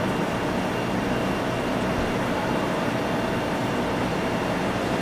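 Steady mechanical droning noise with a faint high hum.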